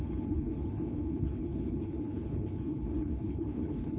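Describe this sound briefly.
Cabin noise of a Boeing 737-900 taxiing, heard from a window seat over the wing: a steady low rumble of the CFM56-7B engines at taxi power and the airframe rolling, with a thin steady whine running through it.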